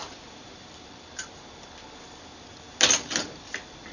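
Small plastic and metal parts of a model locomotive clicking and tapping as they are handled on a workbench: a single click about a second in, then a quick cluster of clicks near the end.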